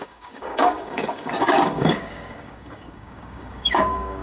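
Knocks and clatter as an old Salter cast-iron spring-balance scale is handled and set down on gravel. Near the end comes one sharp metallic knock that leaves a ringing tone.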